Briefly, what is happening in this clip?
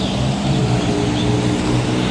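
Small birds chirping now and then over outdoor background noise.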